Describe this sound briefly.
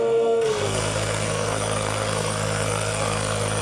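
Electric inflation pump running as it inflates a catamaran pontoon toward its working pressure.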